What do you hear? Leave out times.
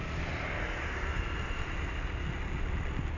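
Steady rush of wind and road noise from a vehicle riding along a road.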